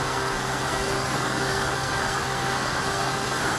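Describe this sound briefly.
ParkZone Icon A5 RC plane's electric motor and propeller whining, heard from on board the plane.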